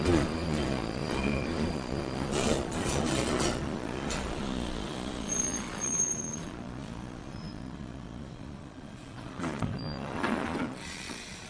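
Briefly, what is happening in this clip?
London Underground Northern line train pulling into the platform.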